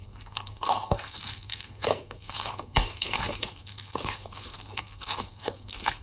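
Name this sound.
slime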